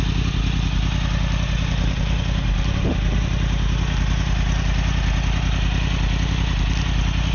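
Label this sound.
motorcycle engine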